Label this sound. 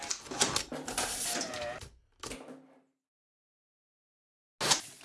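camera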